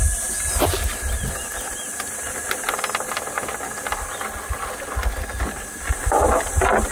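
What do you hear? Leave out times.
Knocks and clatter of gear being handled in a small fishing boat during net fishing.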